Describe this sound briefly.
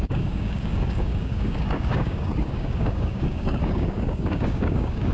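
Wind buffeting the microphone of a camera on a moving gravel bike, over the steady crunch of tyres rolling on a gravel track, with scattered small crackles of loose stones.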